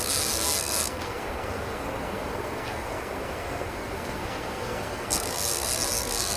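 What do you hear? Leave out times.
Steady rushing of churning water below a dam.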